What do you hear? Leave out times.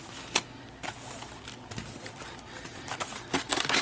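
Plastic trading-card packaging being crinkled and torn open by hand, in several bouts of crackling with quieter pauses between them.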